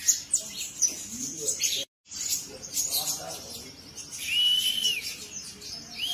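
Caged sunbird (kolibri ninja) chirping in rapid, thin, high notes, then giving two short arched whistles about two seconds apart in the second half. The sound cuts out briefly about two seconds in.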